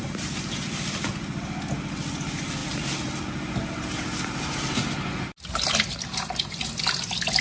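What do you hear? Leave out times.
Tap water running into a stainless-steel kitchen sink and splashing in a metal bowl as tomatoes are rubbed clean by hand.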